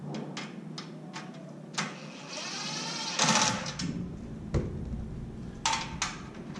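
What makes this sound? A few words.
impact driver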